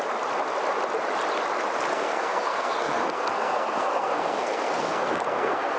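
Fast river current rushing over a rocky riffle: a steady, unbroken rush of water.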